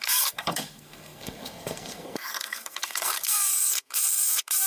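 Cordless drill boring into an aluminium plate in several short runs, its motor whine sagging in pitch as the bit bites into the metal.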